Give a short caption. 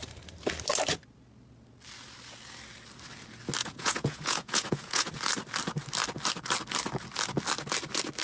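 Hands pressing, stretching and squeezing slime, giving runs of crunchy crackling and sticky popping clicks.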